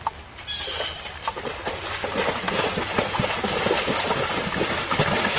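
Belgian draft horse wading through a shallow creek under a rider. A few sharp hoof knocks at the start give way to uneven splashing of hooves in the water, which grows louder as the horse comes closer.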